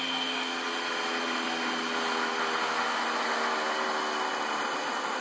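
Electric-vehicle AC traction motor spinning under a DMOC645 inverter, a steady high whine over a lower hum.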